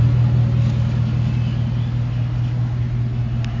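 2015 Ford F-250's 6.2-litre gas V8 idling, a steady low drone, with a faint click near the end.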